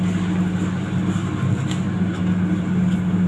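Steady low mechanical hum, with the soft scraping of a wire whisk stirring dry pancake mix in a ceramic bowl and two faint clicks in the second half.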